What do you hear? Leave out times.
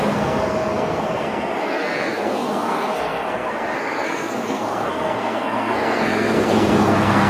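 Jet airliner's engines running through a takeoff roll in the distance.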